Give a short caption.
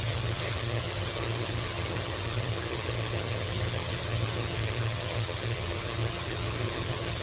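Steady low mechanical hum with a constant hiss over it and a faint higher tone, unchanging throughout.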